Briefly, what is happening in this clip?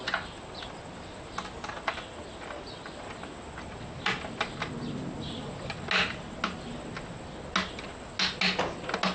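Sharp plastic clicks and taps as new swirl flap assemblies are pressed and seated into the ports of a plastic Ford Duratec HE intake manifold.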